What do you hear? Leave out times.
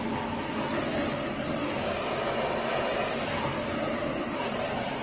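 Handheld torch flame running with a steady roar as it is passed over wet acrylic paint to raise small cells.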